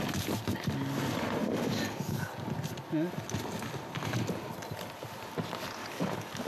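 Footsteps and scuffs of boots on loose shale and dirt, with irregular small knocks of shifting stones.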